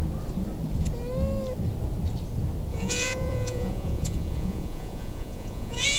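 Domestic cat meowing three times, each meow a short call that rises and falls in pitch, about a second and a half, three and a half and six seconds in; the middle meow is the loudest.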